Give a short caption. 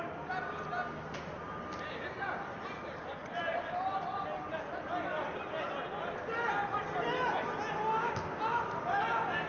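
Several voices shouting and calling over one another across a soccer pitch, too distant to make out words, with a few short knocks in between.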